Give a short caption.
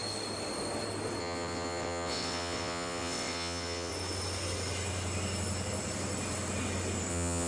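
InterCity 125 (HST) set with Class 43 diesel power cars pulling slowly out past the platform: a steady low diesel hum under the rolling coaches, with high-pitched wheel squeal coming and going.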